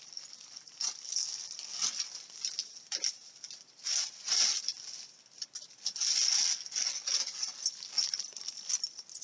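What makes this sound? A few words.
bag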